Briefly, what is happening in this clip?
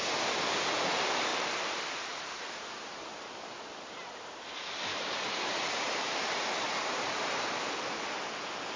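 Small sea waves breaking and washing up a sandy beach.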